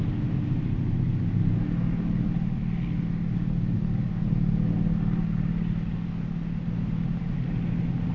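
Tanks moving across open ground: a steady low engine drone.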